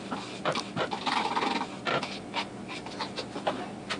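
A spoon scraping and tapping ricotta cheese out of a plastic tub into a mixing bowl: a handful of short sharp knocks, the loudest about two seconds in, with some scraping.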